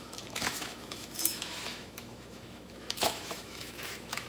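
Scattered light clicks and short rustles of paper and plastic packaging being handled while graded comic books are unpacked.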